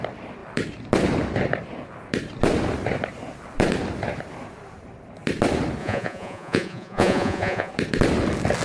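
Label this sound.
fireworks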